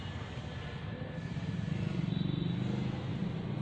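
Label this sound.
engine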